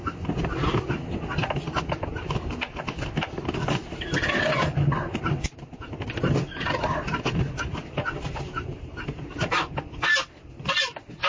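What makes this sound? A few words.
chicken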